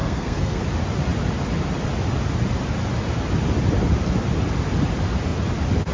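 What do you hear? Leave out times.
Water pouring through a river dam's open gates and churning in the tailwater: a deep, steady rush that neither starts nor stops.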